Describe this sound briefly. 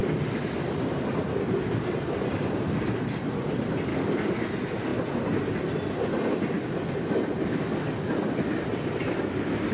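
Double-stack intermodal well cars rolling past: a steady loud rolling noise of steel wheels on rail, with faint brief high squeals now and then.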